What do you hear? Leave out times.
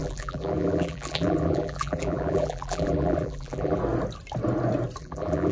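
Brastemp Eggo 1 kg mini washing machine agitating its load in water during the fabric-softener rinse.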